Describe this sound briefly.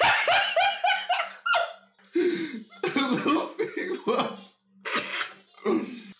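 Japanese anime dialogue, a character's voice strained and calling out, mixed with bursts of stifled laughter and breathy, cough-like snorts.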